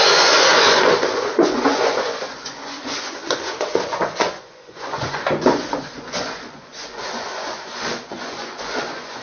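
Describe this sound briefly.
Scissors cutting lining paper along a fold.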